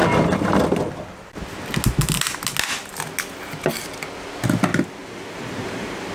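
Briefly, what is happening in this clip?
Demolition with hand tools: rotted wood and old boards cracking, crunching and scraping as they are pried and pulled out with a hammer and a small pry bar, in three or four bursts of sharp clicks and knocks.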